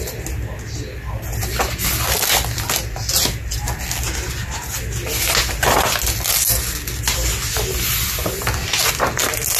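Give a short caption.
Paper pages of a handmade journal being turned and handled: faint rustling with a few brief, sharper crackles at irregular moments.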